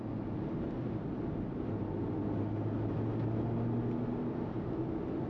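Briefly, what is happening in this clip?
2023 Jeep Wrangler Rubicon cruising at motorway speed, heard inside the cabin: steady road and wind noise over the hum of its 2.0-litre petrol engine.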